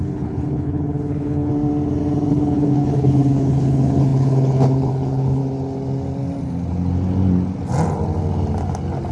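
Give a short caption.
Modified C6 Corvette LS3 V8 with aftermarket heads and cam accelerating hard in a roll race against a motorcycle, passing and pulling away. The engine notes climb and drop back as the vehicles go up through the gears.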